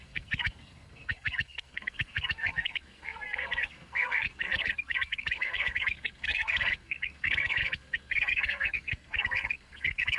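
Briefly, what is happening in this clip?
Rain quail calling, a recorded quail call of the kind hunters play as a lure.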